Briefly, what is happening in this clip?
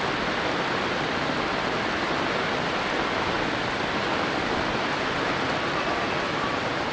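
Heavy rain pouring down steadily, a dense, even hiss with no let-up.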